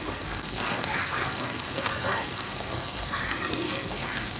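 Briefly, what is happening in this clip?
Chicken broth simmering in a pot on a portable gas stove as chicken meatballs are dropped in, a soft bubbling with a couple of light clicks.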